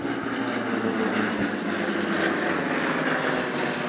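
Piston engines of two propeller aircraft flying over in close formation: a loud, steady engine drone that swells in the first second, its pitch sliding down slightly as they pass.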